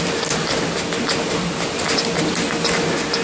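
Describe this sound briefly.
Newborn Bichon Frise puppies squeaking and suckling while nursing.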